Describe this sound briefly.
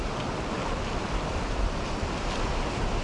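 Ocean surf breaking and washing up a sandy beach, with wind buffeting the microphone.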